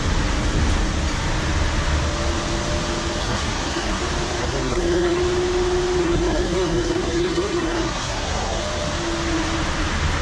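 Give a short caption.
Cabin sound of a 2016 Nova Bus LFSe battery-electric bus under way: the TM4 LSM280 electric drive motor whines over steady road and tyre rumble. The whine climbs slowly in pitch as the bus gathers speed.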